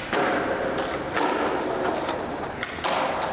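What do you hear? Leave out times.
Skateboard wheels rolling on a concrete parking-garage floor.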